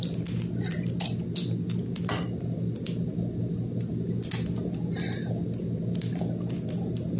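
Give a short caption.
Ground beef and tomato sauce simmering in a nonstick frying pan.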